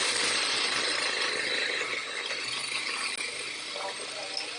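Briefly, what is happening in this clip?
Hand-sized electric mini food chopper running, really loud, its blades chopping frozen banana chunks as hard as ice cubes while the mixture turns mushy at the bottom.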